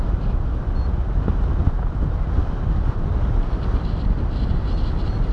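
Wind rushing over the microphone of a camera in paraglider flight: a steady, loud, low rumbling buffet from the airflow.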